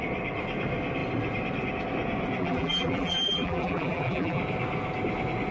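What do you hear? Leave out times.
1:29-scale model diesel freight train running past, with a steady mechanical drone from the locomotives and wheels on the track. A few sharp clicks and short high tones come through.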